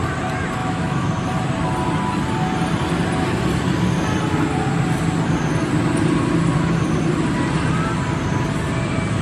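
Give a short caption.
Steady outdoor background rumble.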